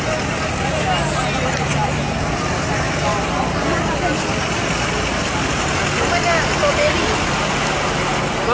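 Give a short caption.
A vehicle engine running with a steady low hum, under the scattered chatter of several people's voices.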